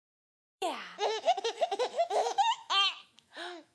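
A baby laughing: a fast run of high-pitched laughs starting about a second in and lasting about two seconds, then one shorter laugh near the end.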